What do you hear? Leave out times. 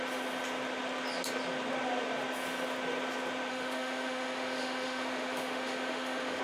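Electric fan motor running steadily, a constant whirring hum with a fixed low tone.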